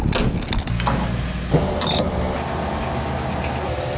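A key turning in a car's locking fuel-filler cap, with a few small clicks, then a fuel dispenser pump starts up with a steady hum about two seconds in.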